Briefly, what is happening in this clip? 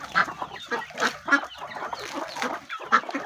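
A mixed backyard flock of chickens and ducks feeding, with a dense, steady chatter of clucking.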